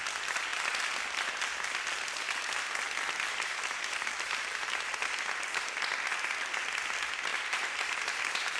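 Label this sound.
applause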